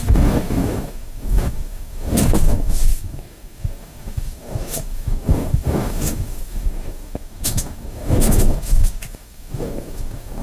Blankets on off bed
windy thump of blankets hitting a bed